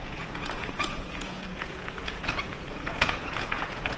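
Wheelchair tyres rolling over a gravel trail, a steady crunch with irregular crackles, a few louder ones about three seconds in.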